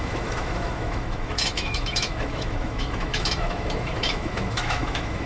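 Small geared electric motor of a miniature working model running with a steady gear rattle and ratcheting clicks, with a few sharp clicks on top.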